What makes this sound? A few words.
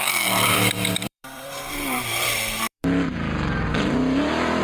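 race truck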